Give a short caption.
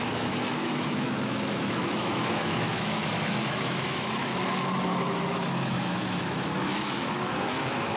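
Engines of several old street cars racing around a paved oval, running hard, with their pitch rising and falling as they accelerate, lift and pass.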